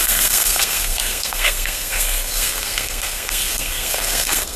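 Scattered light knocks and clicks of split firewood pieces being handled and set down, over a faint outdoor hiss.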